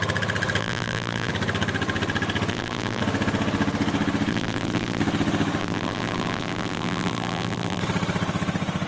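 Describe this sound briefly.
Honda Rancher 420 ES ATV's single-cylinder four-stroke engine: a few clicks.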